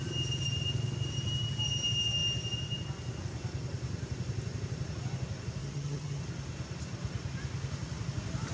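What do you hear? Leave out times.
Outdoor background of a steady low rumble, like distant road traffic.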